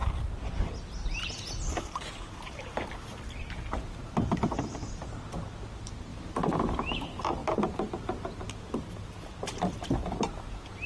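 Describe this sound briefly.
Paddling and gear handling in a kayak: scattered knocks and clatter against the hull, bunched in a few clusters, over a low rumble, with a few short rising chirps.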